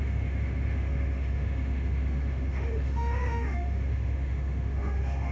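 Tractor engine heard from inside the cab, a loud, steady low rumble.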